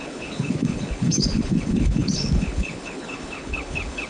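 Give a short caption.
Outdoor river ambience with a steady, rapidly repeating high chirping and a few brief bird calls.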